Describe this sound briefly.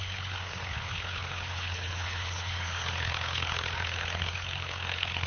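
Diesel engine of a 2009 Ghazi tractor running steadily under load as it pulls a plough through the field, heard from a distance.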